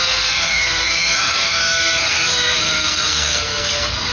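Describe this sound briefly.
Electric angle grinder grinding down bolt heads to round them off: a steady grinding hiss over the motor's whine, which wavers in pitch, with a few short dips in level.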